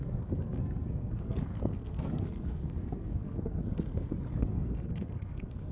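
Wind buffeting the microphone: a steady low rumble with short crackles throughout.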